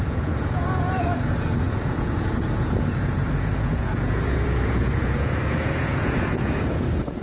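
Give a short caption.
Dense outdoor rumble with wind buffeting the microphone.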